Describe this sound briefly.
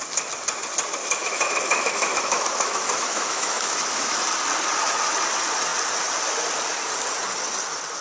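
Gauge 1 live-steam model locomotive chuffing as it approaches.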